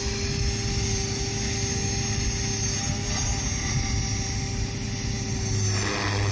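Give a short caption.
Radio-controlled model helicopter in flight: a steady, even-pitched whine from its motor and rotor over a low rumble.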